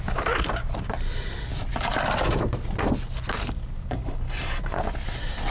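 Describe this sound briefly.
Paper pages of a discbound planner being turned and handled: two longer rustling swishes with a few sharp clicks and taps between them.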